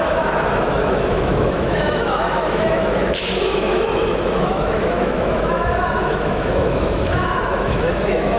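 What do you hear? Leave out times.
Wrestling bout in a large echoing sports hall: spectators' voices and shouting mixed with thuds of bodies and feet on the mat.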